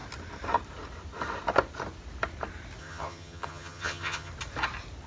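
Hands fitting a dirt-meter attachment with its paper filter onto the nozzle of a Kirby Heritage 2 vacuum: irregular light clicks, knocks and paper rustles, a few each second.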